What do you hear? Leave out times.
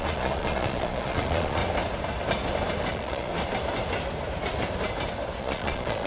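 Railway train running along the track.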